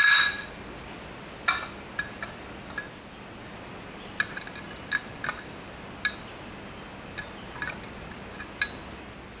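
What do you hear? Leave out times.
Tweezers, small tools and small metal parts clicking and clinking against a metal ship compass housing during reassembly.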